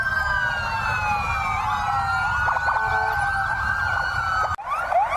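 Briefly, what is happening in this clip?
Many police vehicle sirens sounding at once as the convoy sets off.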